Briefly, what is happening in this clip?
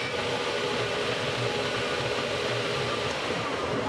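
Table saw running steadily while a thin wooden drum re-ring is fed into the blade.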